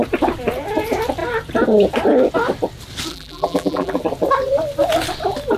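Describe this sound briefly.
A flock of chickens, hens and roosters, clucking and calling over one another while feeding, with many short sharp ticks all through.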